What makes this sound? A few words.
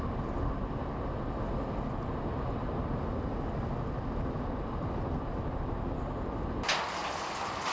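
car, rain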